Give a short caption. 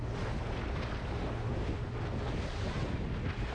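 Boat running at speed through ocean swell: the steady rush and splash of water off the hull, wind buffeting the microphone, and a low engine drone beneath.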